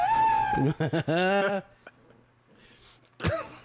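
A man's laughter: a long, high-pitched squeal, then a quick run of short laughs, ending about two seconds in.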